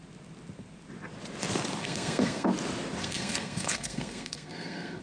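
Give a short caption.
Plastic piping bag full of buttercream rustling and crinkling as it is handled and squeezed, with a few sharp crackles.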